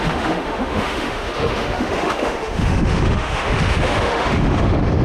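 Small waves washing and splashing against jetty rocks, with wind buffeting the microphone. The wind rumble grows stronger in the second half.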